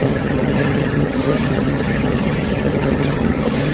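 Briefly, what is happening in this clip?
Hunter 356 sailboat's inboard diesel idling with a steady hum, with a few light knocks of gear on deck.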